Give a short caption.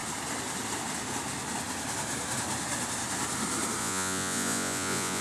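Garlic-breaking and clove-grading machine running steadily: a continuous mechanical din as garlic cloves stream out of its chutes into the bowls.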